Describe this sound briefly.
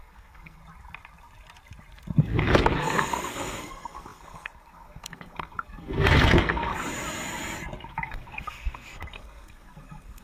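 Scuba diver breathing through a regulator underwater.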